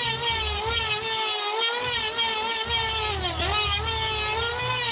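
Electric hand planer running as it is pushed along a wooden beam: a steady high whine with the cutting noise of the blades on the wood. The pitch sags briefly about two-thirds of the way through.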